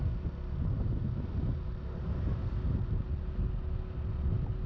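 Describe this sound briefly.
Motorcycle riding at road speed: wind buffeting the microphone in a heavy, uneven rumble over the steady hum of the engine.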